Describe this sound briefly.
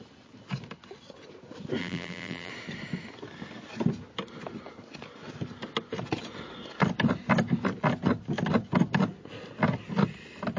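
Ratchet wrench clicking in short runs of strokes on a stubborn 13 mm bolt at the steering shaft joint.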